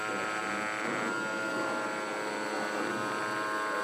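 MPCNC router cutting 2 mm craft foam, its Emax 2822 brushless motor driving the cutter at about 6000 rpm. It runs as a steady whine made of several held tones.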